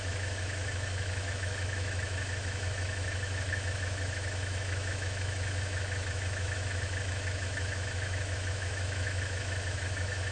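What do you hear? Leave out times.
Off-road vehicle's engine idling steadily while the vehicle stands still, heard from inside the cabin as an even low hum.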